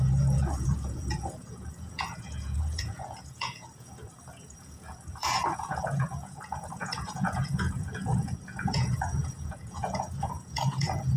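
A metal spoon tapping and scraping inside a plastic jar of ground black pepper, in scattered small clicks, with one sharp click about halfway through. Low thuds of the jar being handled come near the start and near the end.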